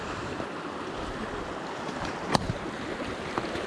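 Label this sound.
stream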